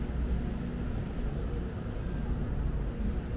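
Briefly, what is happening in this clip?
Busy pedestrian street ambience: a steady low rumble with voices of passers-by talking.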